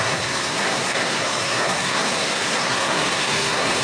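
Bulleid Battle of Britain class steam locomotive 34067 'Tangmere' rolling slowly past close by, with a steady loud hiss of steam escaping from around its cylinders.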